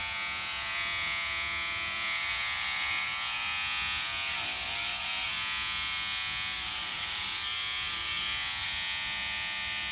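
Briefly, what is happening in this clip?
Electric toothbrush running with a steady buzz, its head held lightly against a flower to vibrate the pollen loose: hand buzz-pollination.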